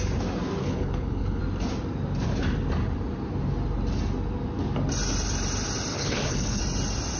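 Pneumatic steel-rule auto bending machine working, with a few faint clicks of its mechanism. About four and a half seconds in, a loud steady air hiss starts, holds for nearly three seconds, then cuts off suddenly.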